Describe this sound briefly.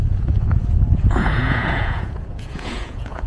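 Footsteps of a person walking on a frosty paved path, over a steady low rumble on a handheld camera's built-in microphone.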